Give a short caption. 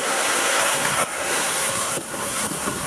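Loud, uneven road traffic noise heard from a moving bicycle: car and van engines and tyres on the street, with a few brief dips in level.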